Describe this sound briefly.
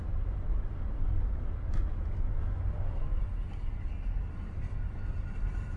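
Hino diesel coach running at highway speed, heard from the front of its cabin: a steady heavy low rumble of engine and tyre noise.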